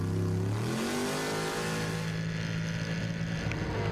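Drag race car's engine accelerating hard on ice: the pitch climbs as it pulls away, climbs again about a second in, then holds at high revs.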